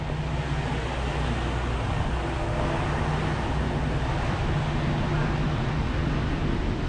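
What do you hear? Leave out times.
Steady city street traffic noise heard from a moving bicycle.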